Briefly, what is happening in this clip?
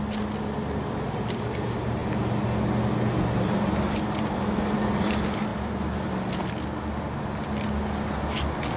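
Keys jangling in irregular clinks while someone walks, over a steady low mechanical hum.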